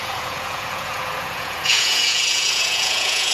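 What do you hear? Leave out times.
Horizontal band sawmill cutting a log.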